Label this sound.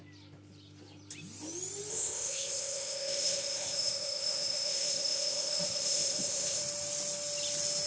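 vacuum cleaner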